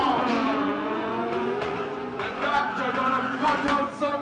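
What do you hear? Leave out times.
Toyota Supra drag car launching hard off the line.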